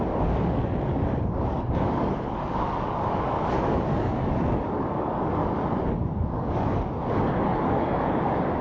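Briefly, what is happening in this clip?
Wind rushing over the camera microphone of a paraglider in flight, a steady rough roar.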